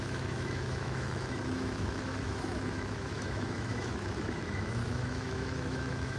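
Boat engine running at slow speed, a steady low drone.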